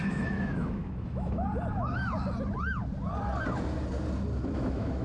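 Wind buffeting the camera microphone on a moving roller coaster, a steady loud rumble, with riders' short rising-and-falling cries about two to three seconds in.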